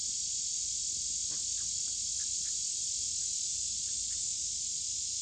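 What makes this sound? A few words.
cricket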